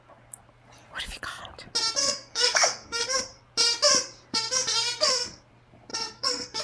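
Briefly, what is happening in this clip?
A dog chewing a plush chicken squeaky toy, working the squeaker over and over.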